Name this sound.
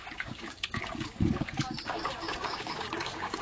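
pouring water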